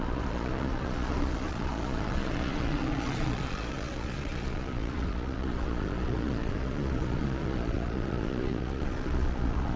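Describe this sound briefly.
Steady city street traffic noise.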